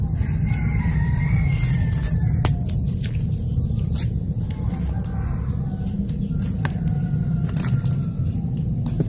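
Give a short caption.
Roosters crowing again and again in the background.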